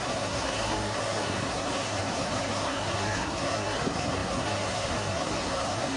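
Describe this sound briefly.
Tractor-driven Super National wheat thresher running while threshing: a steady, loud mechanical drone of the tractor engine and the spinning threshing drum and fan, with a constant rush of blown chaff.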